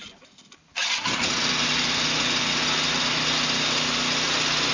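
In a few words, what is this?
motor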